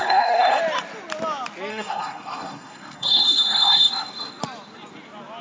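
Players' voices shouting on a five-a-side pitch, then a referee's pea whistle blown once for about a second, just after the middle. A single sharp knock follows a moment later.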